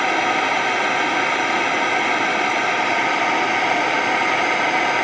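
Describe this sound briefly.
Steady static hiss from the Sanyo Campanetta 7-band radio's speaker on the FM band, with no station coming in, a sign that the FM band is still not working.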